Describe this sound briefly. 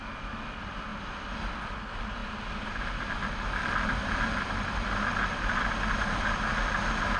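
Sport motorcycle riding at speed.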